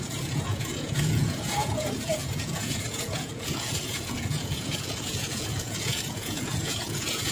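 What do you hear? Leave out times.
Steady car-cabin noise while driving on a wet road in heavy rain: a low engine and road hum under an even hiss of tyre spray and rain on the windscreen.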